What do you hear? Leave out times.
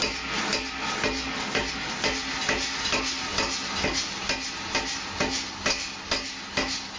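Homemade pneumatic power hammer striking a red-hot steel bar in a rapid, even run of blows, drawing it into an octagonal section.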